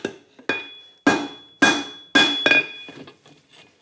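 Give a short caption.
Hand hammer striking red-hot leaf-spring steel on an anvil, in bursts of several quick blows with the anvil ringing after each, while the tail is bent and folded over.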